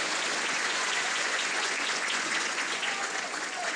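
Congregation applauding: faint clapping of many hands that dies away toward the end.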